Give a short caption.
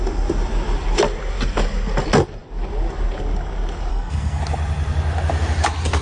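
Skateboard wheels rolling over smooth concrete, a steady low rumble, with several sharp clacks of the board hitting the ground.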